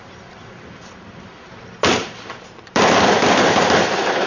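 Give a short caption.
Loud explosive bangs.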